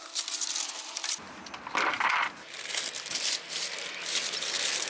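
Plastic packaging wrap being pulled off a car side skirt, crinkling and rustling in irregular bursts.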